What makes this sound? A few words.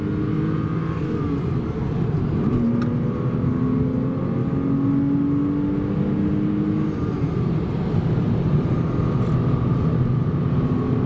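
car engine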